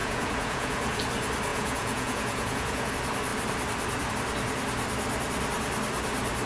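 Sky-blue colored pencil shading on sketchbook paper: a steady, soft scratching of repeated strokes over a background hiss.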